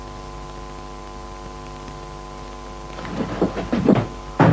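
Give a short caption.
A steady low drone.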